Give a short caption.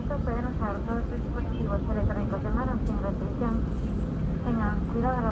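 Airbus A320 cabin noise while taxiing: a steady low rumble from the idling engines and the rolling aircraft, with a voice talking over it almost throughout.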